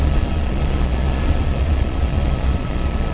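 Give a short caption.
Medical helicopter in flight heard from inside the cabin: the steady, loud drone of its engine and rotor.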